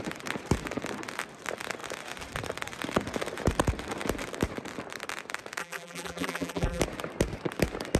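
Fireworks going off close by: a rapid, irregular crackle of pops with louder bangs scattered throughout.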